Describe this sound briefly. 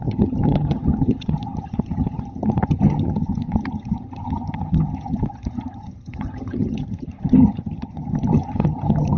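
Muffled underwater sound heard through a camera's waterproof housing: a low rumble of moving water with irregular dull knocks and bumps.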